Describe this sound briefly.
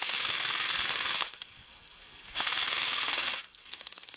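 Airsoft electric guns firing full-auto.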